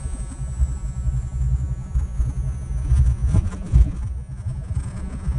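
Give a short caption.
Scania DC9 inline-six diesel of a bus with a leaking turbocharger, heard from inside the bus as it drives. It gives a loud, high-pitched turbo whistle over a heavy engine drone.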